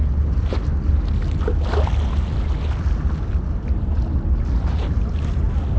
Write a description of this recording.
evening sea and traffic aurality, project "silent spaces"